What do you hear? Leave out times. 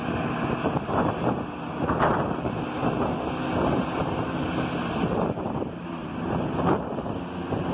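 Road noise from a moving car with wind buffeting the microphone, and engine sound from the vintage diesel buses running just ahead.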